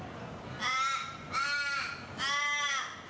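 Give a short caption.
Australian raven calling.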